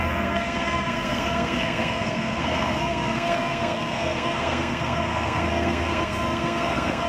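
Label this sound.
diesel locomotive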